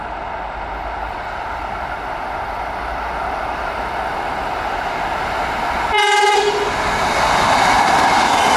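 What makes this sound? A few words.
electric train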